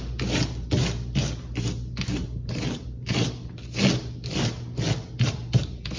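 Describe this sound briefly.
Crumpled glossy paper crinkling as it is laid on a painting and pressed down by hand.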